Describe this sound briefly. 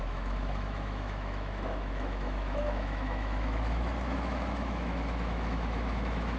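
Diesel engine of an old Caterpillar wheel loader running under load while it drives carrying a car, the engine note dropping and picking up again several times.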